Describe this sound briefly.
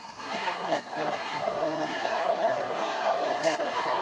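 Immersion blender puréeing strawberries with sugar in a tall beaker.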